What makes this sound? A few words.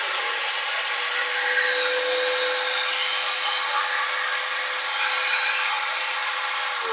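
angle grinder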